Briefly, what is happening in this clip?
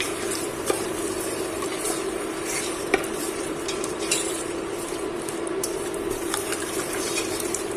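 Wooden spoon stirring pieces of duck through oil and spices in a stainless steel AMC pot.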